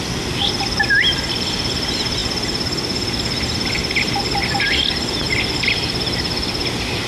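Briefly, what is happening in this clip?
A steady, high-pitched insect trill that breaks off and starts again several times, over a low background hiss. Short bird chirps and calls come scattered through it.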